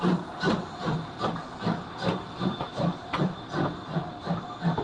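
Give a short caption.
Chichibu Railway's C58 363 steam locomotive pulling away from a stand.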